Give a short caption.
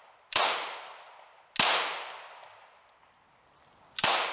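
Glock 17 Gen 4 9mm pistol firing four shots of old British Mk2z Sterling submachine-gun ammunition.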